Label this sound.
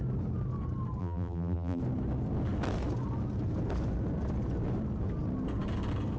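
police siren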